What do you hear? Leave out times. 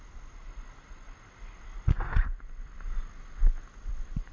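Tennis rally sounds over a steady low wind rumble on an action camera's microphone.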